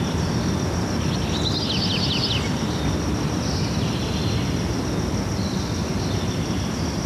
Soundscapes > Urban
Madrugada de verano desde mi ventana con viento, grillos, aves y fondo de ciudad /// Summer's dawn from my window's perspective, with wind, crickets, birds and cityscape
Son las 4am de la madrugada de enero y las aves empiezan a cantar y se escucha el leve bramido del tráfico despertar a lejos en la ciudad. Algunos grillos siguen cantando. 4am in a January morning. Morning dawn of birds can be heard, with distant early traffic, city is waking up. Some crickets are still singing. Zoom F6 + Behringer C2 pair ORTF
park, crickets, traffic